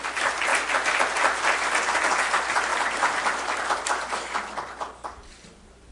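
Audience applauding at the end of a speech: many hands clapping at once, thinning out and dying away about four and a half seconds in.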